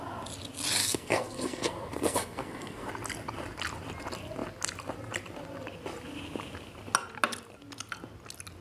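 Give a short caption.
Close-miked eating of ice cream falooda.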